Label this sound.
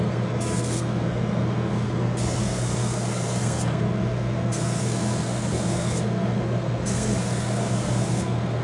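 spray gun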